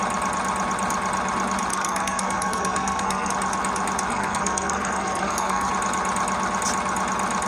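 Juki HZL-009 computerized sewing machine running steadily while it sews an automatic buttonhole with its buttonhole foot: an even motor hum with the rapid rhythm of the needle stitching.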